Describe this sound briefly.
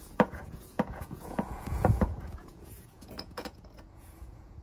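A screw being driven by hand with a screwdriver through a metal fingernail clipper into a block of 2x4 wood: scattered clicks, creaks and knocks of the screw and the tool working.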